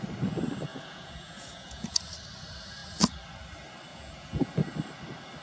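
Wind buffeting the microphone in irregular gusts over the steady engine noise of a taxiing Airbus A320 jet airliner, with two sharp clicks in the middle.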